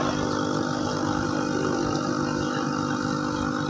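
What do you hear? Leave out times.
Aquarium air pump running with a steady electric hum.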